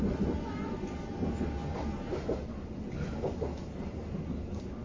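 Passenger train running along the track: a steady rumble of the wheels on the rails, heard from inside a coach.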